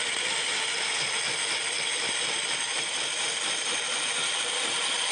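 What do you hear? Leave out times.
Electric-motor-driven 1/12-scale model sawmill running: a steady whine from the motor, belts and saw shaft.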